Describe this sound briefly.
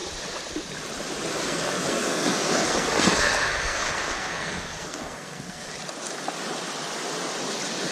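Small waves breaking and washing on a shingle beach, rising and falling as each one comes in, with wind buffeting the microphone.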